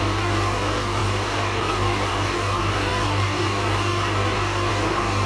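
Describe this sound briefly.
Bush WMNB712EW washing machine's drain pump running steadily with a deep mains hum, pumping out the rinse water.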